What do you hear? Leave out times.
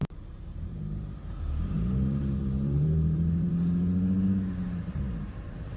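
Car engine heard from inside the cabin as the car drives off.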